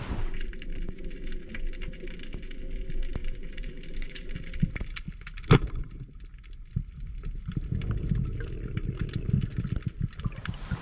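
Underwater sound through a submerged camera: muffled low rumbling with many small crackles, and one sharp crack about five and a half seconds in as a speargun fires and its shaft strikes a fish.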